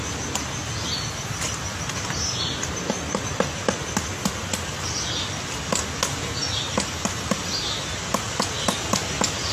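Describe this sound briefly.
Pileated woodpecker chiselling into a tree trunk, pecking out a large hole: sharp wooden knocks in irregular clusters of a few quick strikes with short pauses between. These are excavating blows that tear out wood, not an even drumming roll.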